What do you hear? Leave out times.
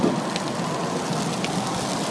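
Meat sizzling on foil on an open gas grill: a steady hiss with small crackles.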